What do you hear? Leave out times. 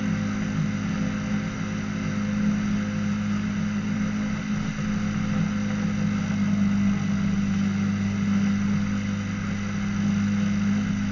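Flying inflatable boat's engine and rear pusher propeller running loud and steady at an even pitch as the boat skims across the water at speed.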